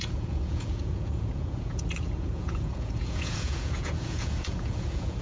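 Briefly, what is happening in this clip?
A person biting into and chewing a bacon, egg and cheese breakfast sandwich close to the microphone, with scattered short mouth clicks. A steady low rumble runs underneath.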